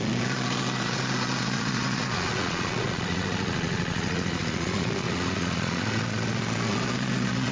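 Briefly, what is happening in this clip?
Riding mower engine running just after a cold start.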